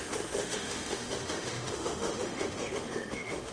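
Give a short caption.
A 16 mm scale live-steam garden railway train rolling past.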